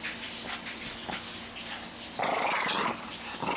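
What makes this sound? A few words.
dog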